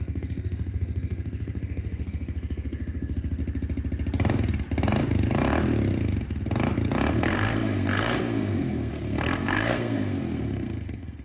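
Honda CRF110F pit bike's small single-cylinder four-stroke engine, fitted with an FMF Powercore 4 slip-on muffler. It idles steadily, then is revved in a string of quick throttle blips for several seconds and settles back to idle near the end.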